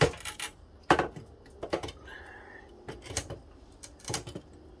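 Hard knocks and clunks of a small motorcycle engine being worked by hand into the bike's frame, its cases bumping against the frame tubes: about five sharp knocks, irregularly spaced.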